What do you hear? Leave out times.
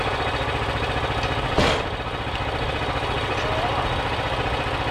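Small petrol engine of a portable bandsaw mill running steadily at idle.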